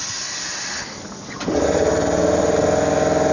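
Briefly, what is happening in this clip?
Class 313 electric train standing at a platform.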